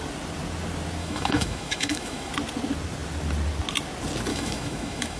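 Metal tweezers and small metal model-engine parts clicking and tapping on a stainless-steel tray: about seven light, sharp clicks at uneven intervals, the loudest about one and a half seconds in.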